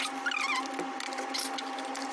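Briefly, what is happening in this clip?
Scraping, clicking and squeaking of a rigid cardboard gift box being handled, with fingernails tapping and scratching on it, as a tight-fitting fragrance bottle is worked loose from it. The squeaks and scrapes come in irregular bunches over a faint steady hum.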